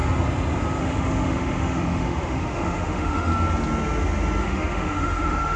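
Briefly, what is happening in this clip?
A double-decker bus driving along, heard from inside on the upper deck.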